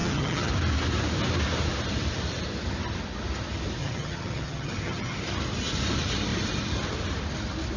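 Freight train of tank cars rolling past close by at a grade crossing: a steady heavy low rumble of wheels on rail, with a few sharp clicks from wheels over the crossing and rail joints.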